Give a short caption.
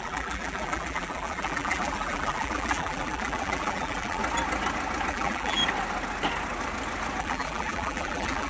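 Diesel engine of a ChTZ T-100M crawler bulldozer running steadily as the machine drives along on its tracks.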